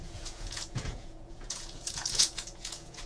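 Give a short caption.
A shiny foil wrapper of a 2012-13 Panini Brilliance basketball card pack crinkling and being torn open, a series of short rasping rips and crackles, with cards rustling as they are handled.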